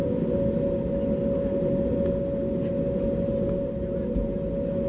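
Cabin noise of an Airbus A321neo taxiing after landing, engines at idle: a steady rumble with one constant whine above it.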